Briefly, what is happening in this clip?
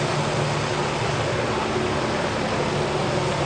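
Police MD 500-series turbine helicopter lifting off and climbing away, its engine and rotor making a steady low hum over a rushing noise.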